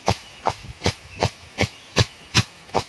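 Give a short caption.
Stone pestle pounding sliced lemongrass and turmeric in a stone mortar.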